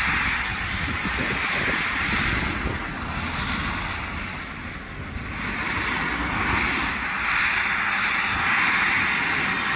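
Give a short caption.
LMS 'Black 5' steam locomotive 45212 hissing loudly as it blows off clouds of steam while moving slowly through the yard.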